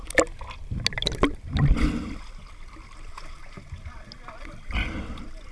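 Seawater sloshing and splashing around a camera held at the surface beside a dive boat's hull, with sharp clicks and knocks. A heavier, muffled gurgling surge comes about one and a half seconds in and again shortly before the end.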